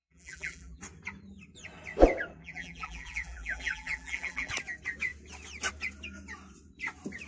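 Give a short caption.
A flock of young white broiler chicks peeping, with many short high calls overlapping throughout.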